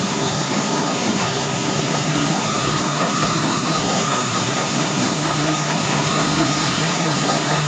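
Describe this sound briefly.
Twin rotary paper roll-to-sheet cutting machine running steadily: a dense mechanical drone with a constant low hum, as the paper web feeds over its rollers.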